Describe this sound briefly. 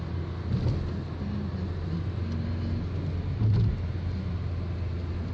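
Car's engine and road noise heard from inside the cabin while driving.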